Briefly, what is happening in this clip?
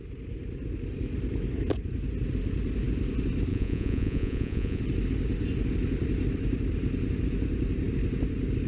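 Loud wind and wet-road spray noise from a Yamaha sport bike at highway speed.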